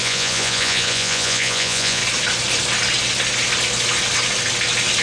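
Steady low background hiss with a faint hum, and a few faint soft ticks; no clear sound event stands out.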